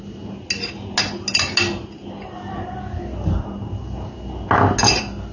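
A utensil clinking and knocking against a ceramic bowl and saucepan as grated ginger is scraped into the pot: a few sharp clinks about half a second in, then a louder pair about four and a half seconds in.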